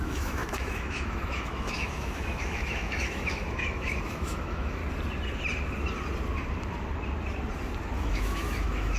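Birds calling outdoors over a steady low rumble of street noise.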